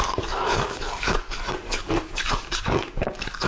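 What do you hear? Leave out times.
Refrozen shaved ice crunching as it is bitten and chewed, with more of it crushed under gloved hands in the bowl: a dense, irregular run of crisp crunches and crackles, picked up close by a clip-on microphone.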